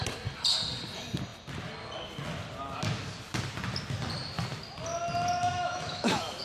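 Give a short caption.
Basketballs bouncing on a hardwood gym floor in sharp, repeated knocks.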